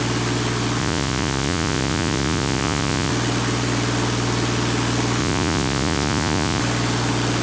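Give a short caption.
UL Power UL520iS six-cylinder, air-cooled aircraft engine running steadily at high power, about 2,400 rpm, during a static ground run-up, heard from inside the cockpit.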